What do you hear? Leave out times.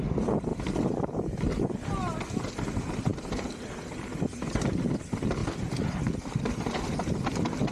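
Mountain bike riding fast down a dirt trail: tyres running over the ground and the bike rattling and knocking continuously over rough terrain, with wind buffeting the on-bike camera's microphone.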